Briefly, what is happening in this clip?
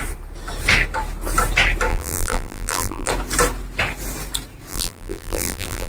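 Fingers mixing rice and curry on a plate, making a scatter of faint, short, sticky clicks.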